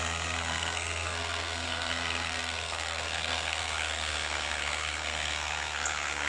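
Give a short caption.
Small four-cylinder engine of a 1948 Farmall Cub tractor running steadily at a constant speed.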